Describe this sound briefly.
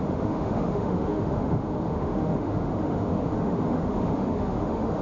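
Steady low rumble of a moving vehicle, holding even throughout.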